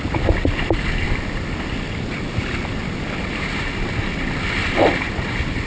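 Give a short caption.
Steady wash of water and wind around a small rubber boat at sea.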